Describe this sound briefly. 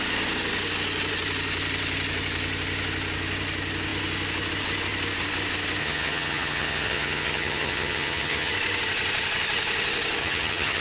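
KTM 1290 Super Adventure's V-twin engine idling steadily.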